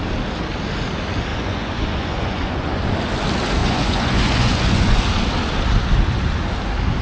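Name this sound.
wind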